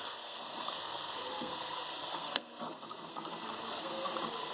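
Sliced onions frying in hot oil in a metal kadai, a steady sizzle, as they begin to turn golden brown. A spatula stirs them, with one sharp knock against the pan about two and a half seconds in.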